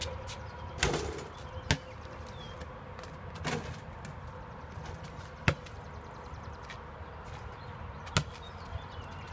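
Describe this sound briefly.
Basketball bouncing on an asphalt driveway.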